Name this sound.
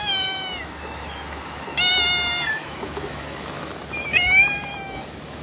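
cat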